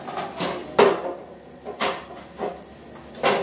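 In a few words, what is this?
dishes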